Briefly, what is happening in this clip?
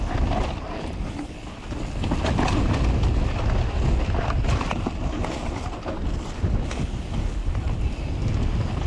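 Wind buffeting a camera microphone during a mountain-bike descent, with scattered clicks and knocks from the bike rattling over rough trail.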